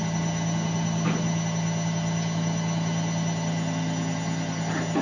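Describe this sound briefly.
Excavator's diesel engine running steadily at a low hum.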